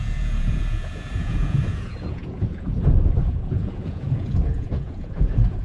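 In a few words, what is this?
fishing reel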